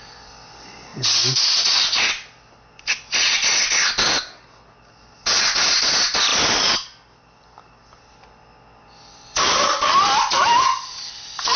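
Compressed-air blow gun fired in four short, stuttering blasts of about a second each, blowing air under a rubber handlebar grip to loosen it from the bar. The last blast carries a wavering squeal.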